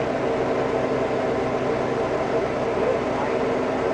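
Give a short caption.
An engine idling steadily.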